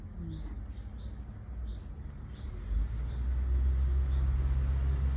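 A small bird chirping one short note over and over, about once every two-thirds of a second. A low rumble comes up about halfway through and grows louder.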